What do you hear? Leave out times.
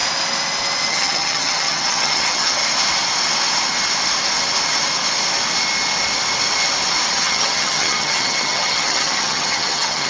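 Jet fighter engines running on a carrier flight deck.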